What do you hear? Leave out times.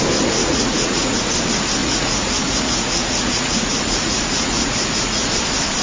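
Rain-sounds ambience.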